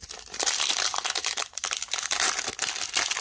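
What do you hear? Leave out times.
Foil trading-card pack wrapper being torn open and crinkled by hand.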